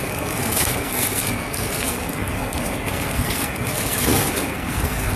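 Plastic wrapping crinkling and rustling as it is handled and pulled off a plastic toy part, with a sharp crackle about half a second in and a louder rustle around four seconds in.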